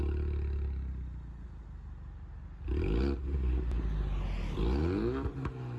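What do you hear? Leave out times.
The turbocharged 2.3-litre EcoBoost four-cylinder of a Ford Mustang, heard through an aftermarket valved exhaust with the valves open.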